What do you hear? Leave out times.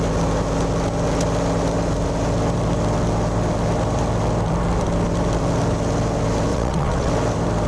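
A 283 small-block Chevy V8 in an S10 pickup, heard from inside the cab while driving.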